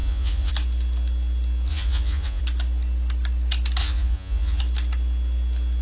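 Computer keyboard typing: short clusters of irregular keystroke clicks as words are entered, over a steady low hum.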